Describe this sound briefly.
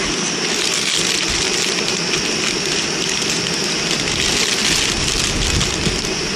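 Steady rush of a camping stove burner, with light crackling and sizzling from food heating in the pan.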